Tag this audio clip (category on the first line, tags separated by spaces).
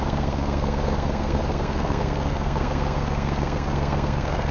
Sound effects > Vehicles
rotor helicopter engine blades chopper motor